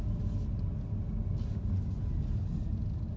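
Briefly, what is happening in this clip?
Car's engine and road noise heard from inside the cabin as a steady low rumble while driving at low speed, with a few brief light knocks.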